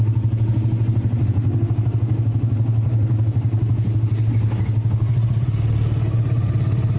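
A tricycle's motorcycle engine running steadily at low speed with a fast, even throb, heard from inside the sidecar.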